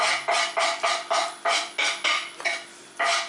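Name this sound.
pot stirring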